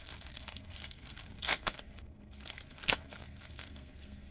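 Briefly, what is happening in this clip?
The wrapper of an NBA Hoops basketball card pack being torn open and peeled apart by hand: continuous crinkling and tearing.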